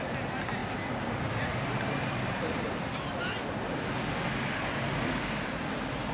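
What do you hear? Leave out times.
Outdoor ambience beside a football pitch: a steady rushing rumble of wind and distant traffic, with faint, distant players' voices.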